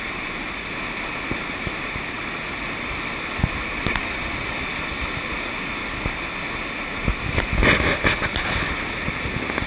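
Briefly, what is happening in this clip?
Steady rushing of fast river rapids.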